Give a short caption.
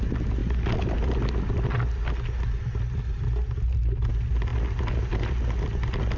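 A vehicle running steadily: a constant low engine drone with a crackly rush of road or wind noise over it.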